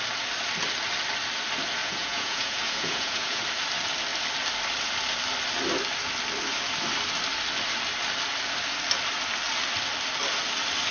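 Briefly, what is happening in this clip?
Pork, potatoes, carrots and onion sizzling steadily in a pot, with a few sharp clicks as wooden chopsticks turn the food.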